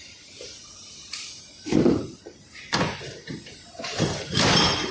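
Two sharp knocks about a second apart, followed near the end by a louder scraping, rustling noise close to the microphone.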